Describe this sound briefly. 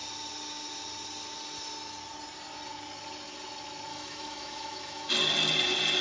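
Metal-cutting band saw making an angled cut through a round steel tube. A few knocks as the tube is set.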